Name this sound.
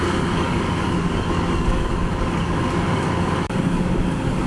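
combine harvester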